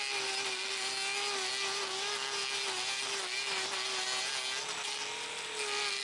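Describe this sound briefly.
Angle grinder with a hoof-trimming disc grinding horn off a bull's hoof. Its whine dips and wavers again and again as the disc bites into the hoof.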